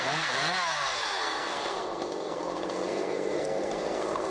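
Husqvarna two-stroke petrol chainsaw cutting into a felled tree trunk. The engine speed dips and picks up twice in the first second, then holds steady at high revs.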